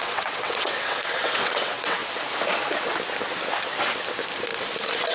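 Small fire of twigs and shredded tulip poplar bark burning in a metal bucket, giving a few faint, scattered snaps and crackles.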